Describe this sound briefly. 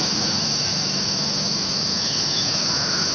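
Steady high-pitched chirring of crickets.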